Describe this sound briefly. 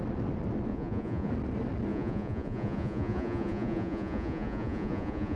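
Steady roar of a Boeing 787-8 airliner's engines and airflow heard from inside the passenger cabin as it comes in to land.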